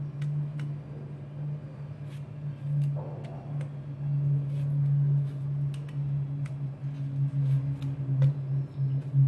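Knife cutting cherry tomatoes, a scatter of short sharp clicks and soft squishes as the blade goes through, over a steady low hum.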